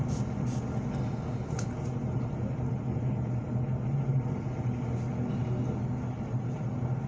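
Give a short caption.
A steady low mechanical hum.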